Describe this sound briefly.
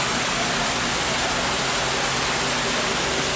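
Steady rain falling on a wet street, an even hiss.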